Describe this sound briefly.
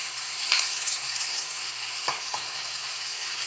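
Blue crab pieces sizzling steadily in an aluminium kadai over the heat. A few sharp clinks and taps come through the sizzle.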